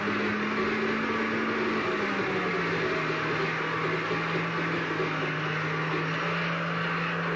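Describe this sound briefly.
Harsh noise performance: a loud, unbroken wall of amplified noise over a steady low hum.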